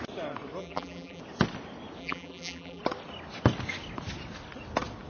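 A tennis ball being rallied against a practice backboard on a hard court: sharp pops of racket strikes, the ball hitting the wall and bouncing, about seven impacts spaced roughly half a second to a second apart.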